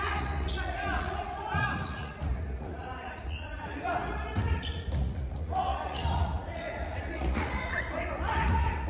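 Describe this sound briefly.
Indoor basketball game in an echoing gym hall: a ball bouncing on the hardwood floor, players' shoes scuffing, and indistinct shouts and chatter from players and onlookers.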